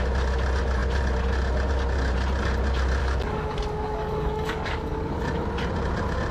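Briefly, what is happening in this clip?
Tractor engine running steadily while towing a New Holland rolabar hay rake, with scattered clanks and rattles.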